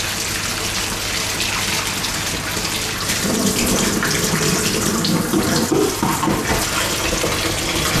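Kitchen tap running steadily, the stream splashing into a stainless steel sink and down the open drain as it is left on to bring the warm water through. A few short knocks about five and a half to six and a half seconds in.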